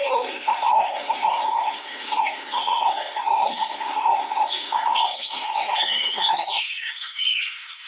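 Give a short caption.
Many small songbirds chirping and calling together in a dense, overlapping chorus of quick high notes.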